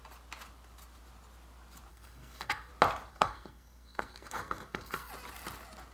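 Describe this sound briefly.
Thin wooden kit pieces clicking and tapping as they are fitted together by hand.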